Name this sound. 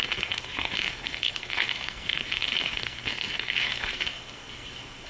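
plastic wrapper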